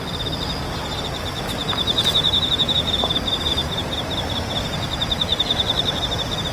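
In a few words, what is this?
cricket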